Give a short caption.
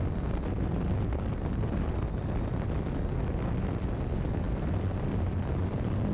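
Drone's propellers and motors buzzing steadily, heard close up from the camera on board, with a thin high whine above a low hum and wind rushing over the microphone.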